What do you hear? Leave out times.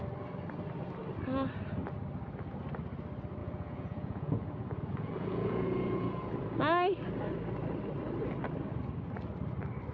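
Motor scooter engine running at low speed, a steady low drone.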